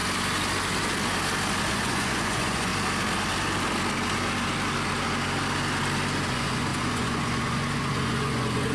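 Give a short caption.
Engine of a small tracked rice-hauling tractor running steadily as the tractor drives slowly past on its tracks.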